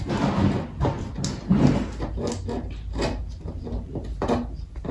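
Allen key turning a screw into the bamboo frame of an IKEA Nesna side table: faint, irregular clicks and scrapes of the metal key in the screw head and against the wood. The screw goes in stiffly.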